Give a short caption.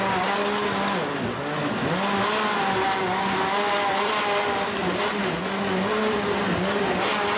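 Electric countertop blender motor running steadily as it blends tangerines with ice, water and honey into juice.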